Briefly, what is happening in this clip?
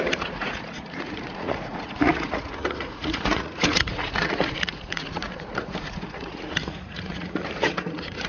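Mountain bike rolling down a rocky, loose trail: tyres crunching over stones, with frequent knocks and rattles from the bike.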